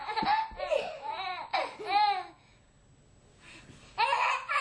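Small children laughing and squealing in high-pitched bursts, with a pause, then another burst of laughter near the end.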